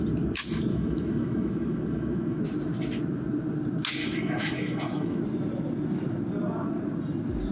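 Three sharp clicks of electrical switches being flipped on, a CHINT circuit breaker first, then a small panel circuit breaker, then a power-strip switch, powering up a laser welding machine. A steady low hum continues under them.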